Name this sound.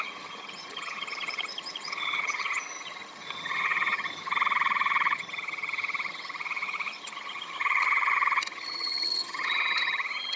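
frog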